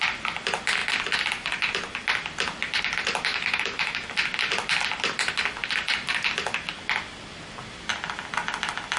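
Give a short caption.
Typing on a custom KBD67 Lite 65% mechanical keyboard, its keys clacking in a creamy way.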